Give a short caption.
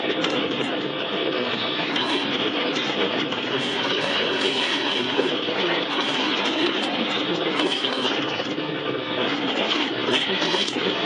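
Steady rushing air noise with a low hum underneath, typical of the refrigeration fans running in a walk-in florist cooler, with a few faint ticks from flower stems being handled.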